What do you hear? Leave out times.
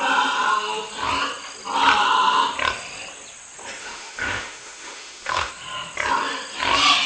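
Domestic pigs in their pens grunting on and off.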